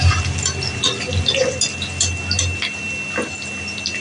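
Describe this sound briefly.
Sliced onions frying in hot oil in a non-stick kadai, with scattered sizzling crackles while a spatula stirs them.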